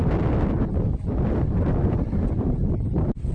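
Strong wind blowing across the microphone: a loud, gusty rumble, strongest in the low end, that breaks off for a moment near the end.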